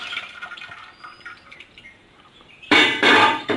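A thin stream of sugar syrup trickles from a steel pan into a steel pot and fades out. About two and a half seconds in there are two loud, ringing clanks of steel cookware.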